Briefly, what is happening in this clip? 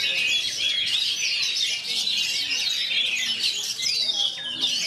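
Many caged songbirds, oriental magpie-robins (kacer) among them, singing at once in a singing contest: a dense, continuous chorus of overlapping fast chirps and trills.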